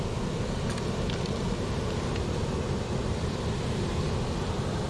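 Mountain stream water rushing steadily over rocks, a loud, even hiss of flowing water.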